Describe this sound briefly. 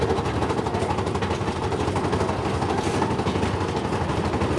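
Big Thunder Mountain Railroad mine-train roller coaster rattling along its track, a fast, continuous clatter of many rapid knocks.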